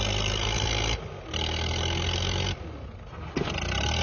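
Old Mahindra tractor's diesel engine running flat out under heavy load, its rear tyres spinning and digging into sand. The sound drops away sharply twice and comes back, and the revs rise near the end.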